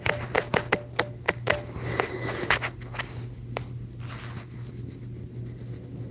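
Quick run of about nine taps typing on a smartphone touchscreen keyboard, a few a second, stopping about one and a half seconds in. Then come two fainter single taps, over a faint steady hum.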